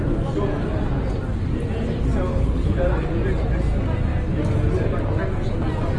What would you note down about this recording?
(binaural) walking around narrow streets in a district at the foot of Acropolis. Passing by souvenir shops, restaurants and cafes. some empty, some buzzing with conversations. (sony d50 + luhd pm-01 bins)